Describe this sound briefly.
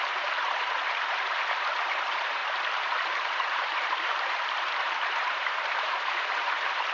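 Small rocky stream flowing over stones and low cascades: a steady rush of running water.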